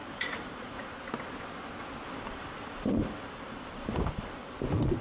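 Ratchet wrench turning a socket to tighten a tractor drain plug: two single clicks, then short bursts of ratchet clicking with each swing of the handle, the loudest about two-thirds of the way in. Under it, a steady hiss of rain on a tin roof.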